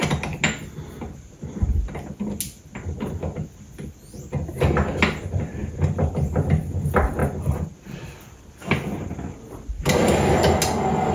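Scattered light metal clicks and clunks as a lathe tailstock and its add-on drilling lever linkage are handled and fitted back together. Near the end there is a steady rushing noise for about two seconds.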